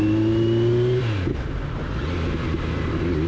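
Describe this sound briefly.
Kawasaki Z900 inline-four motorcycle engine running under way.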